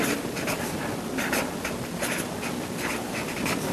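Marker pen writing on a paper flip chart: faint, short scratching strokes.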